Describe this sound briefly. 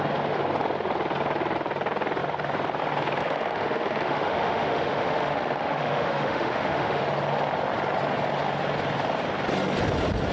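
Boeing AH-64 Apache twin-turboshaft attack helicopters hovering low and settling to land, with steady rotor and turbine noise.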